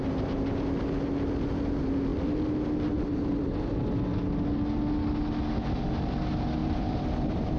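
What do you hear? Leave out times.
Sport motorcycle engine running at high revs under heavy wind rush, its pitch slowly rising and falling with the throttle.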